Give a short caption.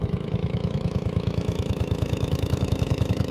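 A tour boat's engine runs steadily under a broad rushing hiss.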